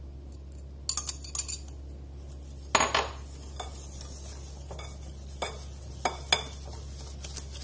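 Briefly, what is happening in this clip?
A spoon clinking against a glass mixing bowl several times.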